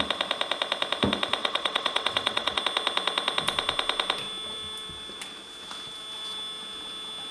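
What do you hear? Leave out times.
An Esmog Spion high-frequency detector's speaker turns a Wi-Fi router's pulsed beacon signal into a rapid, even buzzing rattle over a steady high whistle.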